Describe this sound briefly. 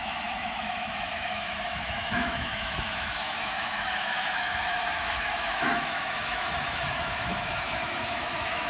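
LNER A4 Pacific steam locomotive 60009 Union of South Africa approaching with its train, growing steadily louder as it nears.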